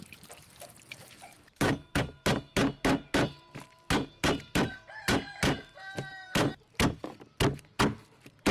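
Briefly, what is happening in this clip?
A cleaver chopping lemongrass and galangal on a wooden chopping board.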